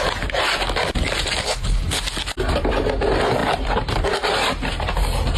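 Corrugated cardboard shipping box being folded and pressed shut by hand: dense crinkling and scraping of the cardboard flaps, broken by a short gap about two and a half seconds in.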